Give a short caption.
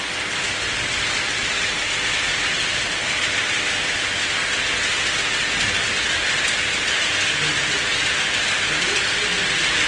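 Märklin H0 model freight train with container wagons rolling along the track: a steady hiss and clatter of small wheels on metal rails that slowly grows louder as it draws nearer.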